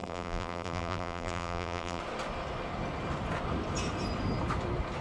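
Class 52 'Western' diesel-hydraulic locomotive drawing a train slowly into a station: a steady low rumble with occasional clicks of wheels over rail joints.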